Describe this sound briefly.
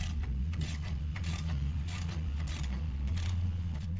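Ratchet wrench clicking as it turns the bolt of a bushing puller, drawing a subframe bushing out of its bore.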